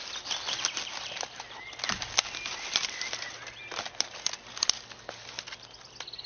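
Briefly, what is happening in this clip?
Dry sticks and branches rustling, scraping and cracking as they are handled and piled by hand.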